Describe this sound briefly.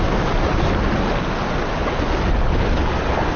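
Sea water rushing and splashing along the hulls of an Xquisite X5 sailing catamaran under way, with wind buffeting the microphone.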